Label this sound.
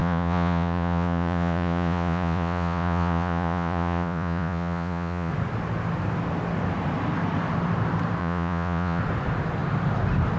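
kart engine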